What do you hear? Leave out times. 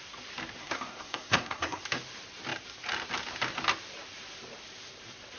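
Hands working a small screwdriver on a laptop's plastic casing and screws: scattered sharp clicks and knocks, with stretches of scraping and rattling of plastic parts.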